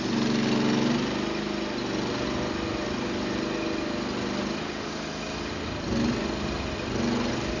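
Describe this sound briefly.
An engine running steadily with a low hum that swells in level several times.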